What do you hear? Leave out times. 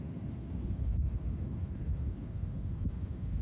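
Insects trilling steadily at a high pitch, with wind buffeting the microphone in low gusts.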